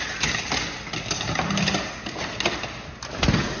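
Sliding glass patio door being handled and rolled open along its track, a rumble with clicks and rattles, and a loud thud about three and a half seconds in.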